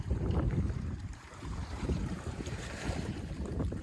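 Small lake waves lapping and splashing against a grassy, muddy bank, with wind buffeting the microphone as an uneven low rumble.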